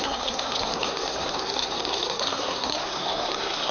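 Butter and oil sizzling in a cast iron skillet with a frying trout, a steady hiss dotted with small crackles, over the steady rush of a stream.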